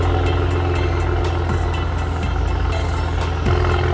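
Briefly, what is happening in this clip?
2015 Maserati Ghibli SQ4's twin-turbo V6 idling steadily through its stock exhaust, picked up at the tailpipes.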